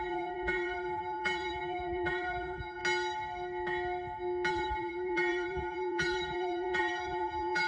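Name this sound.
church bell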